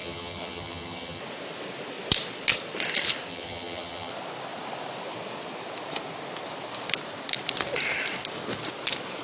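Small damp sticks cracking and snapping on a birch-bark and fatwood campfire. Two loud sharp snaps come about two and a half seconds in, then a quick run of smaller cracks, and a scatter more later with one loud snap near the end, over a steady faint hiss.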